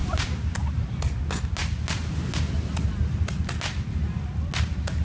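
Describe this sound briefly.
Handheld fireworks going off: many sharp cracks and pops at irregular intervals, with faint wavering tones between them over a steady low rumble.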